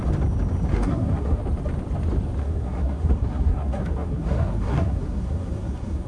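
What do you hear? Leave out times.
A pickup truck driving on a rough road, heard from its open bed: a steady low rumble of engine and tyres, with irregular knocks and rattles from the bed.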